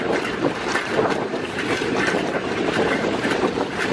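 Wind rushing and buffeting over the microphone of a camera carried on a moving bike, a steady rough rush of noise.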